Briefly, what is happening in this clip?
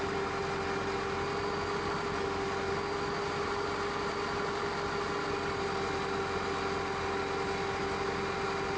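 Tracked skid steer's diesel engine running steadily, powering a hydraulic rock drill attachment as it drills into the ground, with a constant whine over the engine noise.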